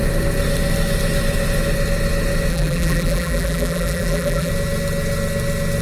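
Steady hum of a Suex diver propulsion vehicle (underwater scooter) motor, heard through the water as the diver travels along.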